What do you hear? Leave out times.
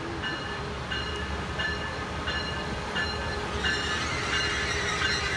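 Siemens SC-44 Charger diesel locomotive arriving slowly at a station platform.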